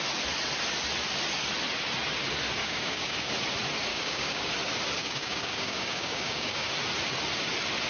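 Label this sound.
water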